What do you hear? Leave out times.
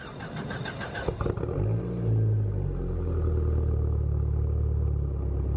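Dodge SRT-4's turbocharged 2.4-litre four-cylinder heard at the tailpipe.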